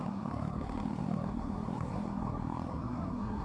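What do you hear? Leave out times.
Small dirt bike engine running as it is ridden, its pitch rising and falling as the throttle is opened and closed.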